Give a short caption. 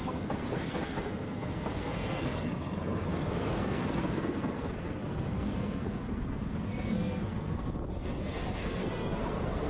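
Freight train of empty intermodal well cars rolling past close by, with a steady noise of steel wheels on the rails.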